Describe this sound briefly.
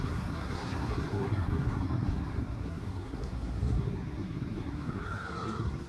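Car in motion heard from inside: steady wind rushing over the microphone at the side window, over a low road and engine rumble.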